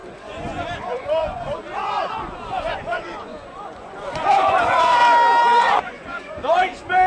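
Players and spectators shouting during open rugby play on the pitch. About four and a half seconds in comes a loud, steady high tone that lasts about a second and a half.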